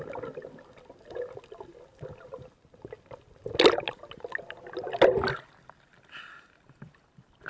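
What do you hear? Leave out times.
Muffled underwater water noise, gurgling and sloshing in irregular bursts, with a few sharp knocks.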